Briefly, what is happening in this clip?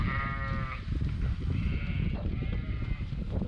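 Sheep in a large flock bleating.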